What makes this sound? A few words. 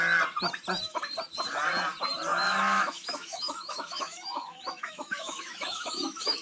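chickens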